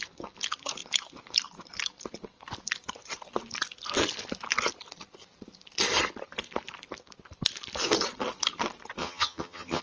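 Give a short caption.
Close-miked eating sounds: a person biting and chewing long braised strips coated in red sauce, in dense, irregular bursts of crunching and chewing.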